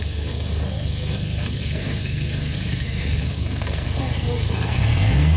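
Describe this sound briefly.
Outboard jet motor on a jon boat running at low idle speed, a steady low hum.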